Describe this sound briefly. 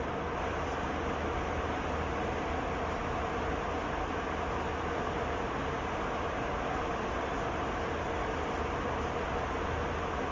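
Steady cabin noise of an airliner in cruise flight: an even rush of air and engine with a low hum and a steady mid tone.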